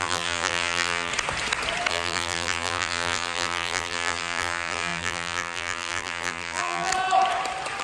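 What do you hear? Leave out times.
Audience applauding steadily right after the final chord of a wind-band piece.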